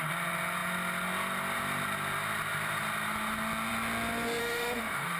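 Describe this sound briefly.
Single-seater race car's engine at racing speed, heard on board.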